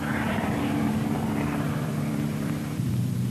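Steady engine hum of an armoured vehicle under a rushing hiss that fades out about two and a half seconds in, the note of the hum shifting at the same moment. The hiss is a Milan wire-guided anti-tank missile in flight toward its target.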